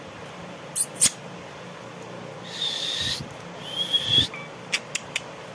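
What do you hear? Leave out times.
Indian ringneck parakeet calling.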